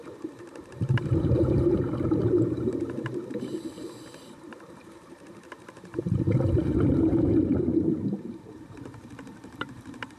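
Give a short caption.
Underwater breathing of a swimmer close to the camera.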